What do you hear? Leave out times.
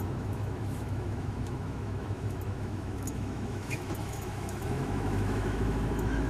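Car cabin noise while driving.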